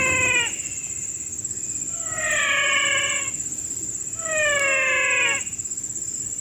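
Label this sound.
animal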